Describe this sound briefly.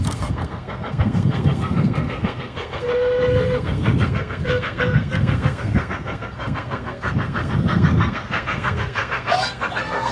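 Steam locomotives top-and-tailing a passenger train, working hard up a steep gradient with rapid exhaust chuffs.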